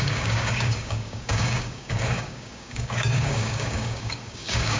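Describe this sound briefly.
Silicone spatula stirring biscuit pieces into melted chocolate in a glass bowl: irregular scraping and knocks against the glass, over a low rumble that swells and fades with each stroke.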